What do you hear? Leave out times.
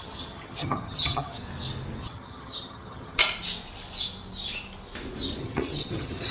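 Plastic meal-kit packets crinkling as they are handled, with dishes clinking.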